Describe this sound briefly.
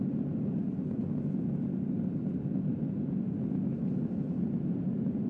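Jet airliner's engines and rushing air heard inside the passenger cabin during the climb after takeoff: a steady, low rumble that holds an even level throughout.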